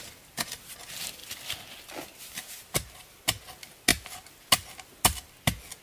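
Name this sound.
knocks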